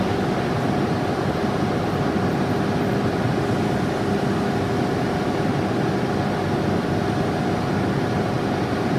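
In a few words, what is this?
vertical lathe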